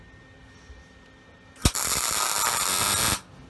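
Electric arc welder striking with a sharp crack about one and a half seconds in, followed by about a second and a half of steady weld noise that cuts off suddenly. It is a short weld fixing a sharpened bolt onto the head of a seized door hinge screw.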